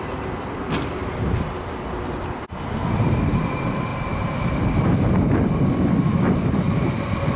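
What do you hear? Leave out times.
CAF Urbos 100 tram running past on its rails.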